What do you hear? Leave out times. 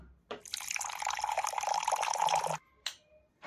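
Two sharp knocks.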